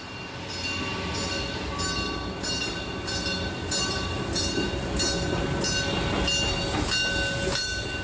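Molli narrow-gauge steam train coming along the street track, with a metallic ringing struck about twice a second, most likely the locomotive's bell, over the low rumble of the train. It grows louder as the locomotive draws level.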